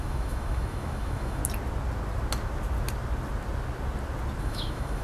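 Steady low background rumble with a few faint sharp clicks in the middle and one brief high chirp near the end.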